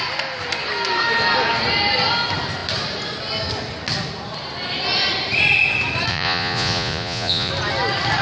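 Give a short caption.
Indoor volleyball rally: the ball struck several times by hands and forearms as sharp slaps, with short high sneaker squeaks on the gym floor. Players' and spectators' voices carry on underneath, echoing in the large hall.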